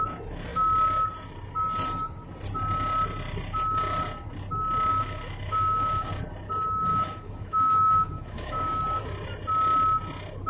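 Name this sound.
backup alarm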